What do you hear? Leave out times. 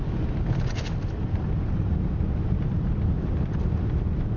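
Road noise heard inside a pickup truck's cab while driving on a gravel road: a steady low rumble of engine and tyres.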